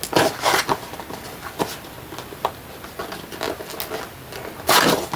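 Packaging being handled and opened: scattered rustles, small taps and clicks, with a denser burst of crinkling about four and a half seconds in.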